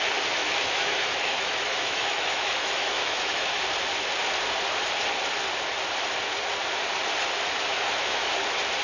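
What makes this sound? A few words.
model train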